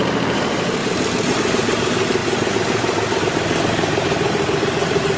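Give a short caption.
Farm tractor diesel engines running at low revs in a slow parade, a steady throbbing hum throughout.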